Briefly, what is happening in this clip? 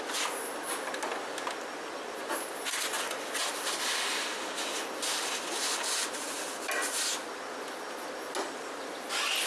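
Copper refrigerant line-set tubing being hand-bent and handled against the plastic back of a mini-split indoor unit, with foam insulation rubbing over it: intermittent rubbing and rustling broken by a few sharp clicks.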